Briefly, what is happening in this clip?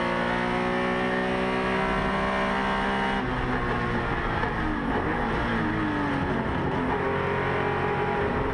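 Porsche 911 race car's flat-six engine under hard acceleration, heard from inside the car. The engine pitch climbs, falls back at each gear change and climbs again, with lifts and pick-ups through the corners.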